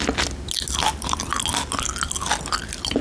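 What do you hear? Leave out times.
Close-miked chewing of dried figs: sticky, chewy mouth sounds with many small crunches as the fig seeds break between the teeth.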